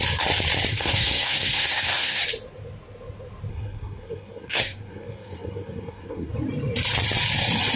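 Daiden MIGI 130 wire-feed welder's arc sizzling on steel tube in three bursts: a weld run of about two seconds, a brief tack, then another run of about a second and a half near the end.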